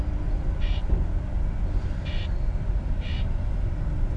ICE station, Limburg an der Lahn, Deutschland - high speed train
quiet station ambiance, then a ICE3 train rushes through at high speed
(Sony PCM D50, Primo EM172)